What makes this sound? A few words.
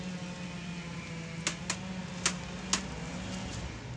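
wire trap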